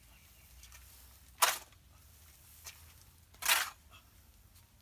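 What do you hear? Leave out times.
A shovel scooping and tossing chicken-manure compost as the pile is turned and mixed.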